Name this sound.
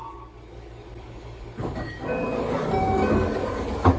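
departure bell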